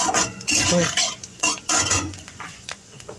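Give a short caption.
Flat metal spatula scraping and stirring against a metal kadai as whole spices, dried chilli and bay leaf are tempered in hot oil.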